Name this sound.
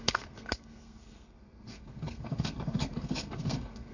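bus seat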